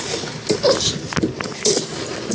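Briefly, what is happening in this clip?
Small clicks, taps and scrapes of a vacuum cleaner's electric motor being handled and taken apart with a screwdriver on a wooden plank.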